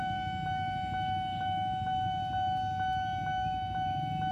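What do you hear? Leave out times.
A level-crossing warning alarm sounds steadily over the rumble of an approaching diesel train.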